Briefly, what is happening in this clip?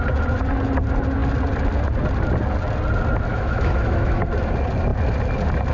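Wind rushing over the microphone and tyre noise from an electric bike being ridden along a path, with a faint steady whine.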